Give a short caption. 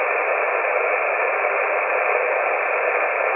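Steady static hiss from a CB radio receiver tuned to the 27 MHz band, with no station coming through.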